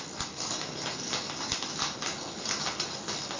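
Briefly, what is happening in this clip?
A long chain of dominoes toppling: a dense, hissing clatter that swells and eases as whole picture fields go down.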